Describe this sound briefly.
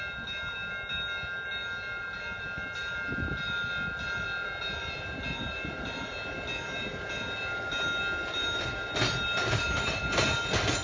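Pair of diesel locomotives running light, their engines rumbling as they approach, with a steady high ringing tone over the top.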